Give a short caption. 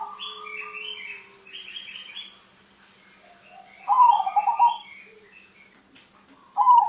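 Crossbred zebra dove (perkutut) singing.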